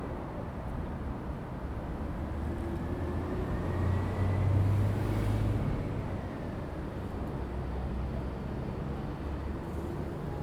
Nae-dong, Gimhae-si, Gyeongsangnam-do, 韓国 - in the Park
in the Park, Traffic Sound, Birds singing
Zoom H2n MS+XY